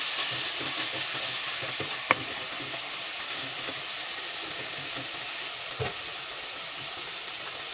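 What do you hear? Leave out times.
Pork belly sizzling steadily in a clay pot as its sauce cooks down, with a few sharp clicks and scrapes from a wooden spatula against the pot.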